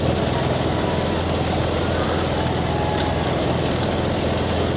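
Steady, loud motor drone with a low hum underneath, running without a break.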